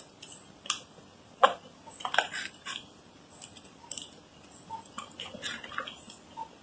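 Gray squirrel chewing and cracking seeds: faint, irregular crisp cracks and crunches, clustered in places and separated by short pauses.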